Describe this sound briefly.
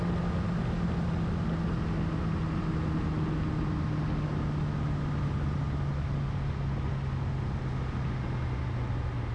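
Motorcycle engine running under way.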